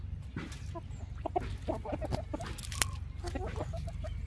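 Chickens clucking in short runs of quick notes over a low steady rumble, with a single sharp click about two and a half seconds in.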